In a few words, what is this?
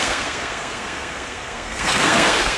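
sea waves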